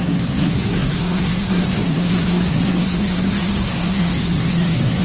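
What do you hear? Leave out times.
Wakeboard tow boat's engine running steadily under way.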